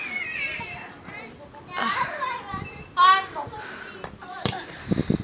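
Children's voices calling out in short high-pitched bursts, with a single sharp knock about four and a half seconds in.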